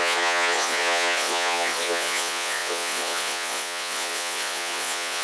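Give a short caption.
Shallow stream rushing over rocks.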